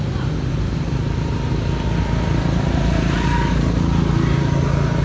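A steady low engine rumble that swells slightly in the second half, like a motor vehicle running.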